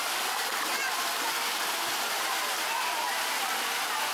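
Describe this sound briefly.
Water spraying from a dolphin-shaped wading-pool fountain, a steady rush of falling water with some splashing.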